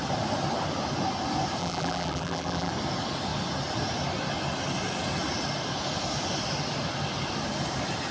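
Steady jet-engine noise from airliners on the apron, an even rumble and hiss that does not rise or fall.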